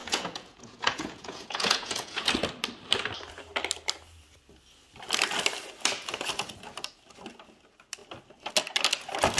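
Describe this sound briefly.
Toy packaging being opened and handled.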